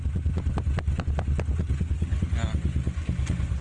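Yamaha LC135 single-cylinder four-stroke engine, bored to 62 mm, idling through an Espada open exhaust whose silencer is packed tight with fibre and has no stopper; a loud, steady, even exhaust beat.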